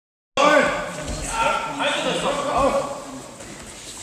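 Dead silence for about half a second, then voices shouting start abruptly, loudest at first and fading toward the end.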